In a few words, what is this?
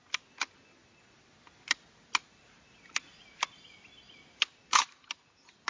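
rifle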